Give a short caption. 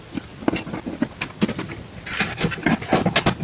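Scattered light clicks, taps and rustles of hands handling cables and parts on an opened LED TV.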